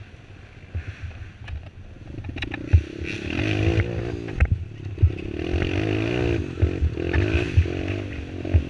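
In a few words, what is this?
ATV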